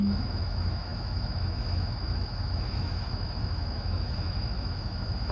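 Steady chorus of insects outdoors at dusk, a continuous high-pitched trill that does not change, over a low rumble. A short low sound comes just after the start.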